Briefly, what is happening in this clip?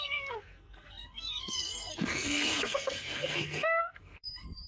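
Domestic cats yowling.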